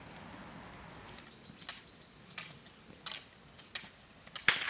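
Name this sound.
ski poles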